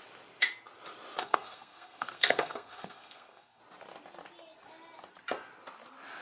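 Irregular sharp metal clinks and knocks of a 17 mm wrench being fitted to and pulled on a tight oil drain nut under a Kawasaki Vulcan 1500's engine, about half a dozen in all, the loudest about two seconds in.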